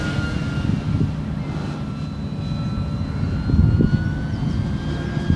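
Electric motor and propeller of a Dynam Hawker Hurricane IIc radio-controlled model in flight, a steady whine that falls slightly in pitch near the start as the plane passes overhead, then holds as it flies away. Low rumbling wind noise on the microphone underneath, with a few gusts.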